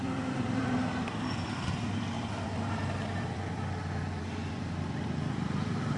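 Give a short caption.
Low, steady hum of a running engine, with several steady tones underneath.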